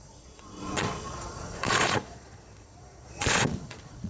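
Stick-welding arc on thin steel square tubing, struck in short bursts: three bursts about a second apart, each lasting well under half a second, with near quiet between. The arc is made and broken over and over, so the weld goes down as a row of overlapping dots, a technique for thin-walled tubing.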